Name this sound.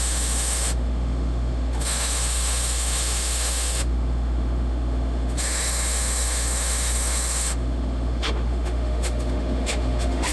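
MIG welder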